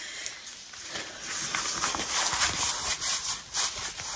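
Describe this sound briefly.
Calfskin leather glove being pulled onto a hand and handled: a run of irregular soft rustles and small taps.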